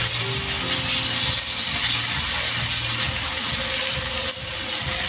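Corn-flour paratha batter sizzling in hot oil on a non-stick pan, with a spoon spreading and scraping it across the pan surface.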